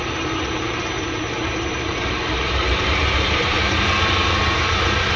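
Kerry Super 8 benchtop drill press running on its 500-watt three-phase motor, driven by a cheap SAKO VFD, with a thin high steady tone over the motor noise. It gets louder about halfway in as the drive frequency is raised.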